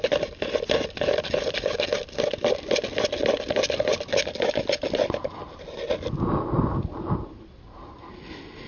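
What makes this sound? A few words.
stir stick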